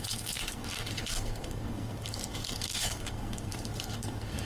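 Trading-card pack wrapper being torn open and crinkled by hand, in short bursts through the first second and a half and again about three seconds in.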